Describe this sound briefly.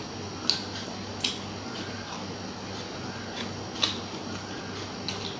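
A person eating rice and fish curry by hand.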